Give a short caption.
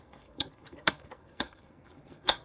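Utensils clinking against dishes and bowls.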